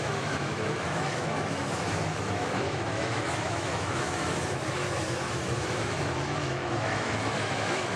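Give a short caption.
Dirt late model race cars' steel-block V8 engines running loud on the track, their engine note wavering up and down as the cars go around.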